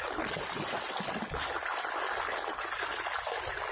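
A steady stream of water pouring into a bucket of soapy water, with small splashes as a plastic toy vehicle is rubbed clean in it.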